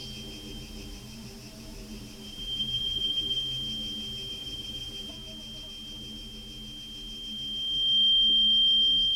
quarry, Marušići, Croatia - void voices - stony chambers of exploitation - borehole, microphony, words